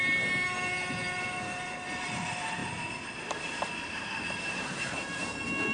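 Experimental electroacoustic room performance: several steady high ringing tones sound together as a drone. Some tones fade out while a new one comes in near the end, with a couple of faint clicks about halfway through.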